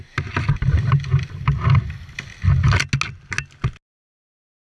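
Loud, uneven rushing and rumbling on a helmet-mounted camera as a tree climber comes down his rope fast, with sharp knocks and clicks from gear and rubbing. It cuts off suddenly about four seconds in.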